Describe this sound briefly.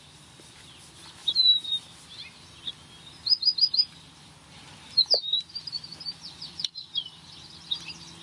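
A songbird chirping over and over.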